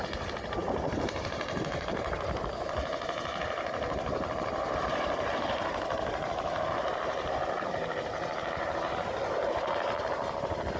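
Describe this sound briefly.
Helicopter flying overhead as it climbs away after takeoff: a steady rotor beat and engine noise with no break.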